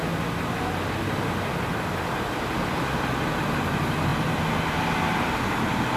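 Railroad maintenance-of-way work trucks' engines running, a steady low hum over a constant hiss, growing a little louder past the middle as a truck drives across the crossing.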